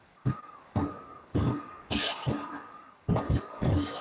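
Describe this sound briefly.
A dozen or so faint, short clicks and breathy noises spread out, with silence between them, heard through a video-call microphone.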